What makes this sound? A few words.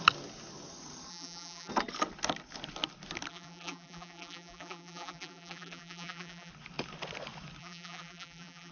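fishing reel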